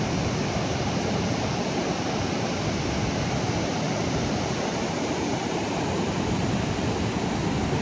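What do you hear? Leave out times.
Thi Lo Su waterfall's tiers pouring into a plunge pool: a loud, steady rush of falling water.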